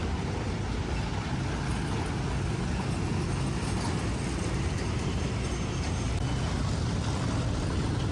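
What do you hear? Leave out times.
Road traffic: a steady wash of engines and tyres.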